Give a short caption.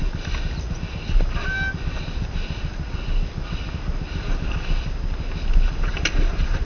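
Dirt bike engine running at low revs as the bike rolls slowly down a rutted sandy trail.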